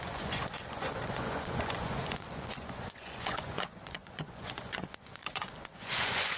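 Twig kindling burning on a log base, crackling with many sharp snaps and pops as the flames catch.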